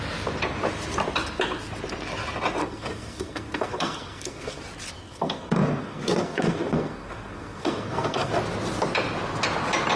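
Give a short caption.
Hand tools clicking, scraping and knocking on the plastic air filter housing and its mounting bolt as the bolt is worked with a wrench; the bolt is a through-bolt that spins instead of coming undone.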